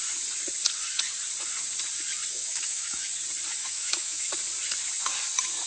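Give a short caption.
Eating sounds.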